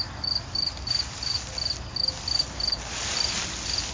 Soundscapes > Nature
Footsteeps on grass and crickets
Date and Time: 16/05/2015 21h08 Venue: Moreira do Lima, Ponte do Lima Sound type: Sound signal – Recorded with the purpose of capturing footsteps on the grass - background sounds characteristic of the natural environment. Type of microphone used: Iphone 14 omnidirectional internal microphone (Dicafone was the application used) Distance from sound sources: I recorded with my phone in my hands while walking, so 1 meter approximately
night, crickets, nature, steeps